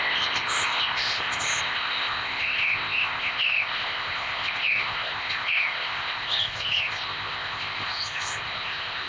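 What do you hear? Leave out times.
Small birds chirping in scattered clusters of short, high chirps over a steady outdoor hiss.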